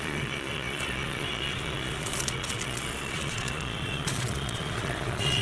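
Motor vehicle engine running nearby, a low hum over outdoor traffic noise that grows louder through the second half.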